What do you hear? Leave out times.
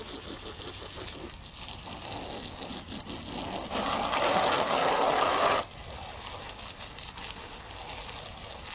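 A strong jet of water spraying onto a muddy RC buggy and spattering off its chassis, wing and wheels, the sound changing as the jet moves over different parts.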